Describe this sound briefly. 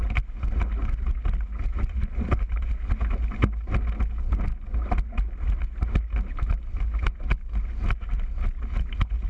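Wind rumbling steadily over a kitesurfer's action-camera microphone, with the board slapping and hissing over the chop in quick, irregular hits.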